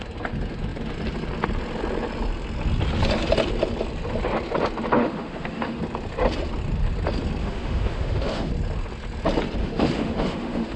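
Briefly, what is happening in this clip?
Mountain bike descending a rocky dirt trail: tyres crunching over rock and dirt, with the frame and chain rattling and clattering over bumps, under a low rumble. The clatter comes in busier rough patches, with quieter stretches between.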